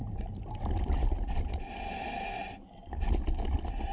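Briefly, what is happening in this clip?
A scuba diver breathing through the demand regulator of an EXO-26 full-face mask.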